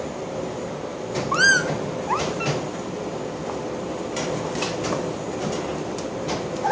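Kitten meowing: three short, high-pitched mews, about one and a half seconds in, about two and a half seconds in and near the end.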